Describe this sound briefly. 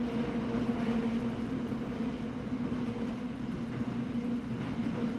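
Seoul subway train heard from inside the car, pulling away from a station into the tunnel.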